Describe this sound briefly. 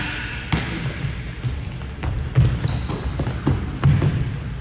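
A basketball being dribbled on a hardwood gym floor.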